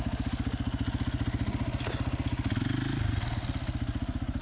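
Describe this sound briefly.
Enduro motorcycle engine running close by.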